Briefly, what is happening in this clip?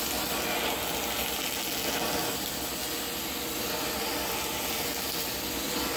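Butane blowtorch on a portable gas canister burning with a steady hiss, searing mackerel fillets.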